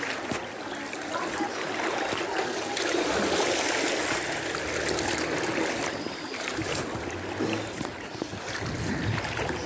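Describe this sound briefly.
Floodwater sloshing and splashing steadily as someone wades through it.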